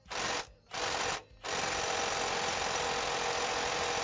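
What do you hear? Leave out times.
Impact wrench on the oil pump's mounting bolt: two short bursts.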